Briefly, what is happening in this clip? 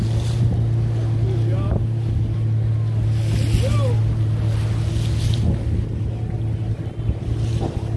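A boat's outboard motor running steadily at speed, a constant low drone, with water splashing irregularly against the hull.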